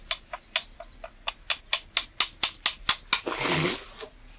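Sharp percussive clicks or claps in a steady rhythm, about four to five a second, with a short hoarse vocal cry about three and a half seconds in.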